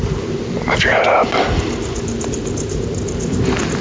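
A man whispering briefly about a second in, a hushed remark over a low steady background.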